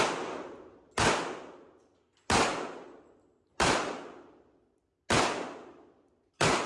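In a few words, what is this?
pistol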